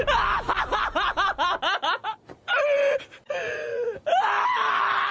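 A high-pitched voice laughing in quick rising bursts, then a long, harsh scream held for about three seconds.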